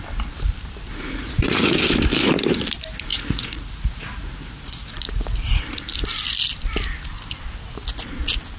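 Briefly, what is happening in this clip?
An emu and young ostriches biting and tearing at lettuce held in a hand.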